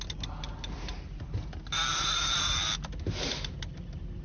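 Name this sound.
fishing reel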